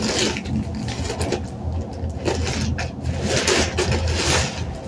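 Plastic poly mailer bag rustling and crinkling faintly as it is handled, in several short irregular bursts, with a longer stretch about three and a half to four and a half seconds in.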